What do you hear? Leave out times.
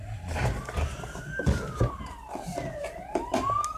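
A siren wailing.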